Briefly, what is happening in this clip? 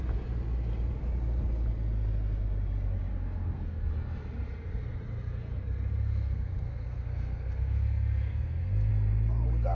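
Car being driven, heard from inside the cabin: a loud, low engine and road rumble that shifts in pitch a few times.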